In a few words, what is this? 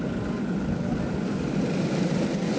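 kart engines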